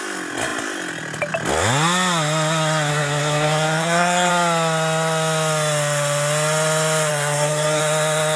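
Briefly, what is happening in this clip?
Husqvarna 394XP two-stroke chainsaw running at full throttle as it cuts through a thick felled klumpit trunk, its pitch wavering under load.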